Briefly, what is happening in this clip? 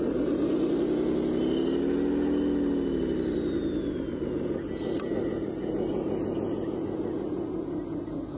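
Radio-controlled model wheel loader running as it drives and pushes dirt.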